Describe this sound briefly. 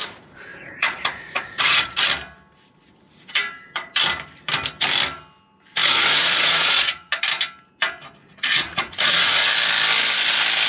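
Cordless power tool driving the nuts of exhaust pipe clamps tight.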